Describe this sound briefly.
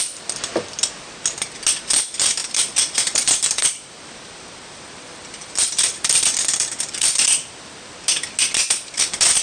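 Balisong (butterfly knife) being flipped: fast, sharp metallic clicking and clacking of the handles swinging around the blade and knocking together.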